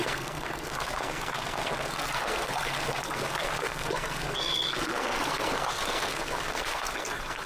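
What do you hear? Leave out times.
Water splashing and trickling in irregular surges.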